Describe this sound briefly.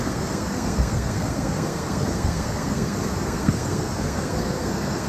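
Mountain stream rushing over boulders and small cascades.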